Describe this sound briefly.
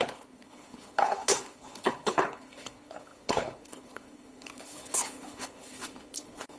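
Kitchen clatter of a chef's knife and a plastic chopping board as diced onion is scraped off the board into a plastic mixing bowl: a run of sharp knocks and taps.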